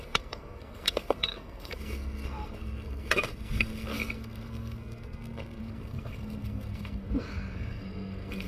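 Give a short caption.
Litter being picked up with a litter-picker grabber: a run of sharp clinks, knocks and rattles of bottles, cans and rubbish dropped into a bag.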